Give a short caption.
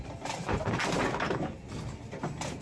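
Automatic bowling pinsetter running with a steady low hum and repeated mechanical clunks.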